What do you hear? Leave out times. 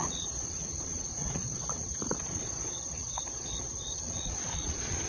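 Insects chirping steadily in a grassy field.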